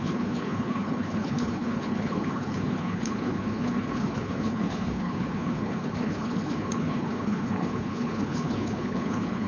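Small carving knife cutting and trimming green mango flesh: faint scattered clicks and scrapes over a steady low hum.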